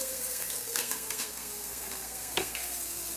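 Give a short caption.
Fire department siren in the background.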